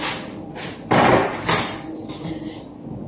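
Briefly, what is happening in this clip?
Scattered knocks and clinks of a jar and pot being handled.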